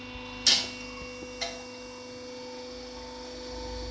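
Steady electrical hum from the self-piercing riveting setup, with a sharp metal clack about a second in and a lighter knock about a second later as the metal bracket is handled in the riveter's jaws.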